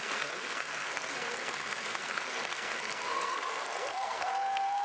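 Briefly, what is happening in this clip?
Large concert audience applauding steadily.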